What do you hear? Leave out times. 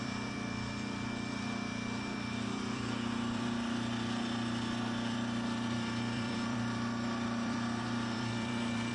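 A 2003 AirEase Concept 1000 heat pump's outdoor unit running through a defrost cycle.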